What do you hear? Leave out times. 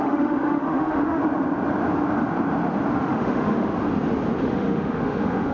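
Barcelona metro trains.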